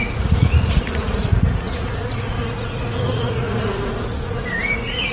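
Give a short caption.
Thousands of bees foraging together, a steady buzzing hum.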